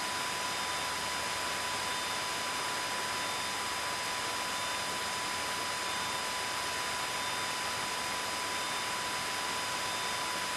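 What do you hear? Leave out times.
Steady drone of a light airplane's engine, propeller and rushing air heard inside the cockpit, with a thin steady high tone over it.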